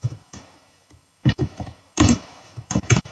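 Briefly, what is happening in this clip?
Typing on a computer keyboard: separate key clicks at an irregular pace, a few keystrokes at a time with pauses between.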